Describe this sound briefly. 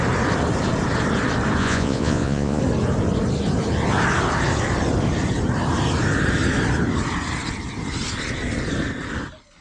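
Gas torch burning with a loud, steady rush, the kind used to melt Izogam bitumen roofing membrane onto a roof.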